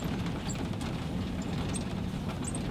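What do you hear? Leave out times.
Outdoor ambience: a steady low rumble of noise with faint high chirps scattered through it.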